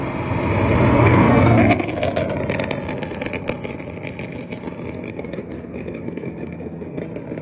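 2006 Ford Mustang GT's 4.6-litre V8 through a Corsa Extreme axle-back X-pipe exhaust, run hard past at full throttle. It builds to its loudest about one and a half seconds in, drops off sharply, then fades as the car pulls away.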